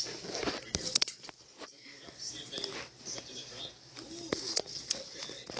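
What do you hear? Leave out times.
Low voices and whispering, broken by scattered short clicks and taps.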